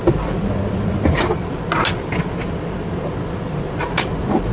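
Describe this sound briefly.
Wooden jigsaw puzzle pieces clicking and tapping against each other and the tabletop as they are picked up and fitted in. Irregular light clicks.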